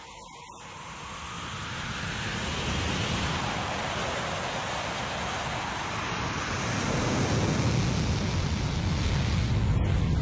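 Rolls-Royce EJ200 jet engine of the Bloodhound land-speed car at full power as the car accelerates, a rising roar mixed with rushing wind on the microphone. It swells about one and a half seconds in and grows louder again near the end as the speed builds.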